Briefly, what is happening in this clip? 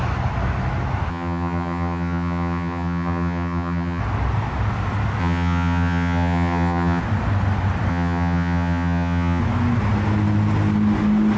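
Steady road traffic noise.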